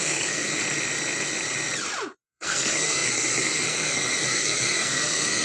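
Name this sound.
food chopper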